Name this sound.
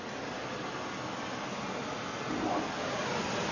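spray welding torch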